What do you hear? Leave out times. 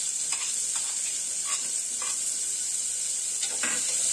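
Chopped onion sizzling steadily in hot ghee in a pressure cooker, the sizzle starting as the onion goes in. A steel spoon scrapes and clicks against the pot as the onion is stirred and fried.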